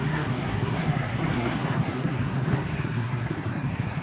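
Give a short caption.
Steady low rumble of a motor vehicle engine running close by, with traffic and onlookers' voices mixed in.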